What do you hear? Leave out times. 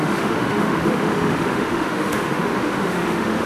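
Steady background hum and hiss of room noise.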